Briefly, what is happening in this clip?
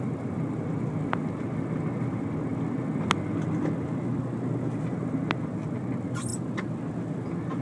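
Steady road and engine noise of a moving car heard from inside the cabin, tyres running on asphalt. A few sharp clicks come through now and then.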